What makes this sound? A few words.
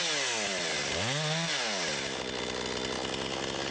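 chainsaw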